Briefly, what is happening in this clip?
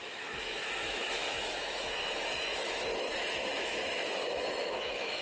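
Handheld vacuum cleaner with a crevice nozzle running at full power, a steady rush of air with a high motor whine.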